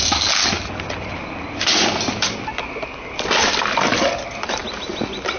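Vintage table fan being smashed against the ground: three crashes about two seconds apart, each followed by a clatter of breaking parts.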